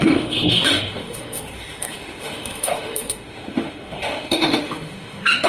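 A few sharp knocks and clinks as an aluminium murukku press is handled on a steel plate while rice-flour dough is pressed into its barrel by hand.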